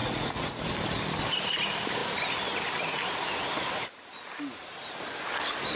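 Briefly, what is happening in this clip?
Rice-field ambience: a steady high insect buzz with scattered short bird chirps.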